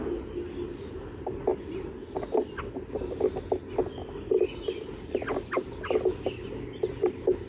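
Bulbuls pecking at crumbs on a stone ledge: irregular sharp taps of beaks on stone, with a few quick chirps about five to six seconds in.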